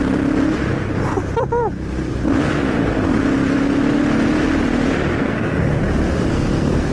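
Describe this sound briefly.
Single-cylinder four-stroke engine of a KTM 500 EXC with an FMF exhaust, dB killer removed, running hard in sixth gear at road speed as the bike rides into a road tunnel. The exhaust note holds a steady pitch.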